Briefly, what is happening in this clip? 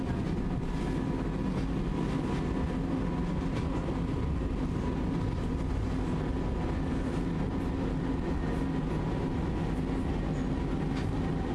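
Bombardier Flexity tram heard from inside while riding: a steady low rumble of wheels on rail.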